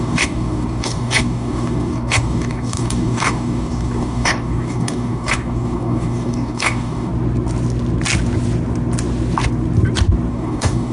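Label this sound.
slime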